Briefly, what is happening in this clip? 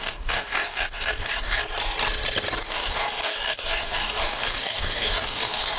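Wood lathe turning a wooden blank with a gouge.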